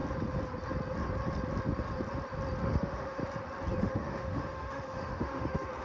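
Wind buffeting the microphone while riding a bicycle, a rough, uneven low rumble, with a steady high whine underneath.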